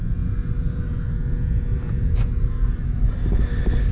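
Low, steady background rumble of a large indoor room, with a faint hum and a few faint clicks, one about halfway through and two near the end.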